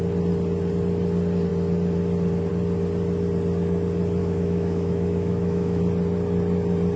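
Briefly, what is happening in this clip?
Boat diesel engine running steadily under way, a constant loud drone that holds the same pitch throughout.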